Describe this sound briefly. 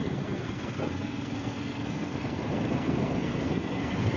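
Motorcycle engine running steadily while riding along a rough rural track.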